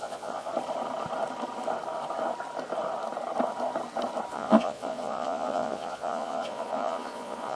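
Underwater sound picked up by a camera in a waterproof housing: a steady crackling hiss full of small clicks, with faint steady hums underneath, and one sharp knock about four and a half seconds in.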